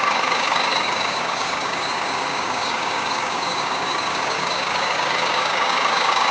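Steady running noise of an idling diesel bus engine, heard inside the bus's open luggage hold, with a faint steady high whine over it.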